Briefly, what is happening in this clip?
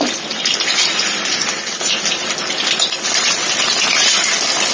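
Egg-coated tofu pieces frying in hot oil in a wok, a crackling sizzle that starts suddenly as the first piece goes in and grows louder as more pieces are added.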